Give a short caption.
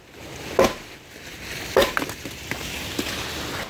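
Wood being chopped.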